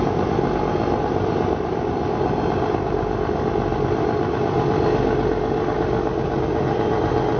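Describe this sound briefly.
Engines of the M.V. Eagle-8, a large multi-deck river passenger launch, running steadily as the vessel passes under way.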